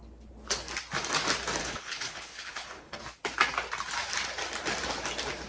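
Plastic snack-chip bag crinkling and crackling in irregular bursts as a hand rummages in it and pulls chips out. The crackling starts about half a second in.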